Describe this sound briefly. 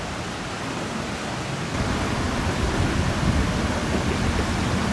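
Flooded river water rushing and churning past trees and banks, a steady noise.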